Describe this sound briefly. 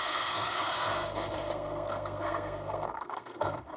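Nespresso Lattissima Pro capsule machine at work.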